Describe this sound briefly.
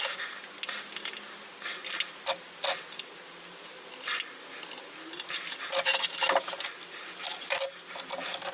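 Small hard objects being handled.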